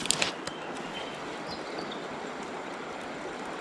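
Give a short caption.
Steady rush of a flowing creek.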